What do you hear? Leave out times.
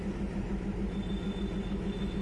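WDG-3A diesel locomotive's engine running close by with a steady, deep throbbing beat.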